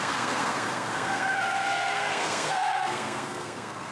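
Car tyres screeching in a skid, as under hard braking: a loud rushing noise with a steady squeal that stops about three seconds in.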